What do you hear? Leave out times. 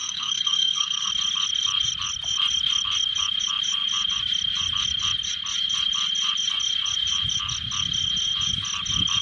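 A steady chorus of frogs calling in fast, even pulses.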